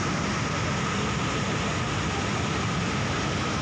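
Water pouring over a weir and churning over the rocks below it: a steady rushing.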